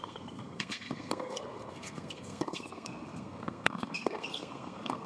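Tennis rally on an indoor hard court: sharp pops of racket strings striking the ball and the ball bouncing, the loudest hit about four seconds in. Between the hits come short high squeaks of tennis shoes on the court.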